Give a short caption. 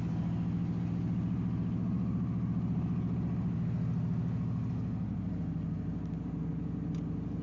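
Inside a moving car.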